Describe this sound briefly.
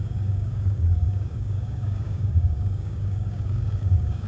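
Gusty hurricane wind and rain heard from inside a car cabin as a low, uneven rumble. Windshield wipers sweep across the wet glass.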